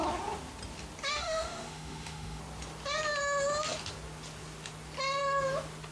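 A domestic cat meowing three times: a short meow, then two longer ones, each about a second and a half or two apart. The cat is begging for a treat.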